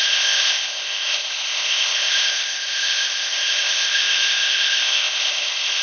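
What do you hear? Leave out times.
Electric drill driving a homemade mini lathe, running with a steady whine, while a flat file rasps against the spinning horn ramrod tip in repeated strokes to shape its decoration.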